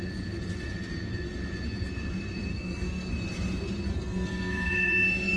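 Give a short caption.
Tank cars of a freight train rolling past, a steady low rumble of wheels on rail with several high, steady wheel squeals over it.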